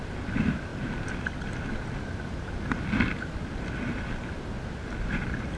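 A stand-up paddle's blade dipping into and pulling through lake water, with a splashy stroke every two to three seconds and a few light clicks.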